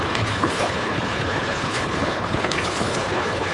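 Steady background hiss with a few faint, light clicks of a spatula stirring spaghetti in an enamel pot.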